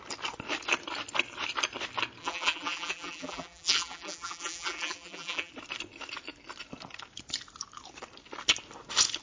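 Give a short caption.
Close-miked chewing and wet mouth clicks of someone eating sauce-covered seafood boil, king crab and shrimp.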